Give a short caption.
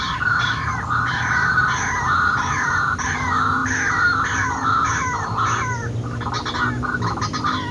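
White-breasted waterhen (ruak-ruak) calling: harsh, croaking notes repeated rapidly and without a break.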